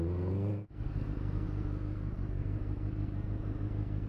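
Motorcycle engine running under way, cut off abruptly about a second in, followed by a motorcycle engine idling steadily.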